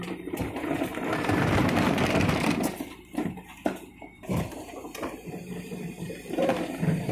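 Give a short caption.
Refuse truck's rear compaction body and bin lifters at work: a steady hydraulic hum under irregular scraping, creaking and knocking as the packer moves rubbish through the hopper. Green wheelie bins clatter against the lifter as they are raised and tipped.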